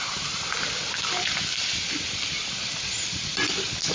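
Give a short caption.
Pork frying in fat in a black iron wok.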